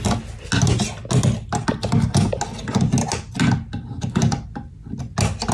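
Irregular plastic clicks and knocks, a few a second, as a hand fumbles a charger plug and its cable against the wall to plug it in, with a short lull near the end.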